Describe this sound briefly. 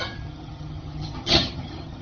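Scattered knocks and clicks of crab shell and a kitchen knife on a wooden cutting board as a chef handles and chops a crab.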